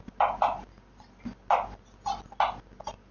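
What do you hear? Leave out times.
Chalk writing on a chalkboard: short, separate scratchy strokes, coming in small clusters of two or three with brief pauses between.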